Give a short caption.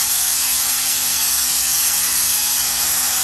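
Pressure washer spray hissing steadily as the jet is worked over car floor mats.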